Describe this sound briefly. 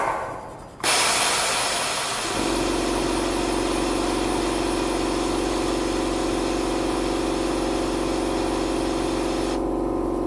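Stainless steel pipe vibrating under combined sound-and-ultrasonic oscillation.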